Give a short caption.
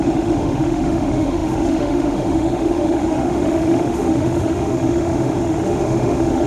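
Steady cabin drone of a Boeing 737-800 on final approach, the noise of its CFM56-7B turbofans and the airflow heard from inside the cabin, with a strong low hum.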